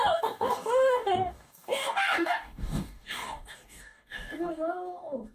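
Girls laughing and shrieking with high-pitched voices, and one longer drawn-out cry about four and a half seconds in.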